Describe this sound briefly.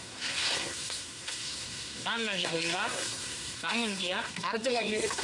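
A perforated metal skimmer ladle stirring and scraping thick spice masala round an aluminium pot over a wood fire, the masala sizzling and frying as the coriander powder goes in. A voice calls out in between.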